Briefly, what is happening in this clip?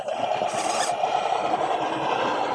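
Scale RC crawler's small electric motor and gearbox whining steadily as the truck drives, heard close up from the body, with a few brief high scrapes or squeaks over it.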